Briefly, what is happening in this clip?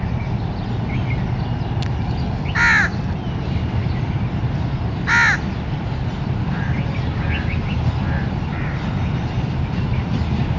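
Crows cawing.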